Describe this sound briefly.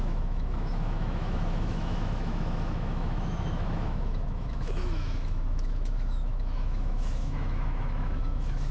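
Semi-truck diesel engine running under the cab while the rig is backed up.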